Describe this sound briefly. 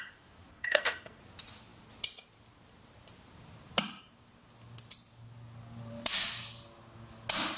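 Handling of a vacuum filter unit and its clip-on lid: a scattered series of sharp plastic and metal clicks and knocks as the lid and its clips are worked and the unit is refitted.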